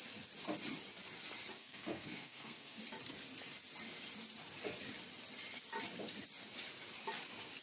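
Automatic three-piece gallon tinplate can body production line running: a steady mechanical hiss with metal knocks roughly once a second as the can bodies are fed and handled along the line.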